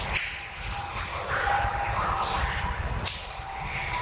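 Hissy audio-recorder noise with a few sharp clicks and a faint wavering tone, played back as a possible EVP, an indistinct sound that the investigators take for a spirit's answer.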